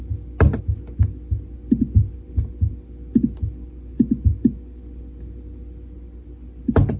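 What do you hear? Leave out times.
Typing on a laptop keyboard.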